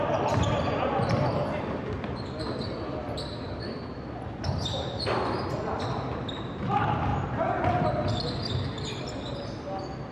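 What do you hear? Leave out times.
Basketball dribbled and bouncing on a hardwood gym floor, a run of sharp thuds at irregular intervals, with players' voices calling out, echoing in a large gym.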